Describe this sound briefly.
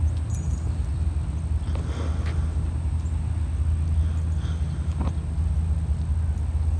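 A man gives one short spoken command, 'Heel', early on. After it there is only a steady low rumble of outdoor background noise with a few faint ticks.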